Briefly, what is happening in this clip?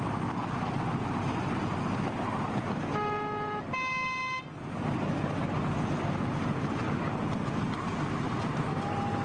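Miniature railway train hauled by a diesel locomotive running along the track, a steady rumble of engine and wheels on rail.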